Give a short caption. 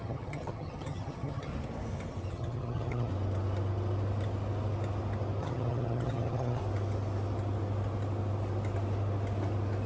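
Class 43 HST power car's diesel engine heard from just behind it on the moving train.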